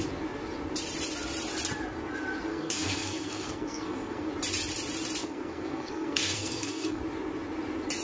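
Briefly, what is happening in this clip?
Stick arc welder tack-welding the steel plates of a boat hull.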